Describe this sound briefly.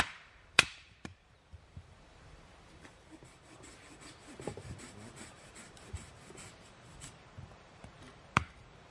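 Hatchet striking a piece of wood on a chopping stump: a dozen or so sharp knocks in uneven groups, with fine scraping and rasping of wood between them.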